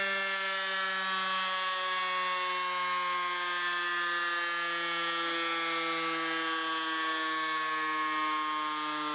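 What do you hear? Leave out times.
1969 electric rotary siren (5.5 kW) sounding on a fire-station roof and winding down, a loud multi-toned wail whose pitch falls slowly and steadily as the rotor slows.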